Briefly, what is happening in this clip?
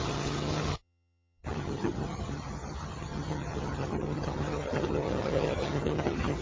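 High-pressure washer running steadily, a constant machine hum under the hiss of water jetting from a multi-nozzle spray bar onto brick paving.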